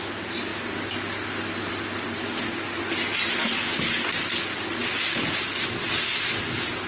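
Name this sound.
plastic packaging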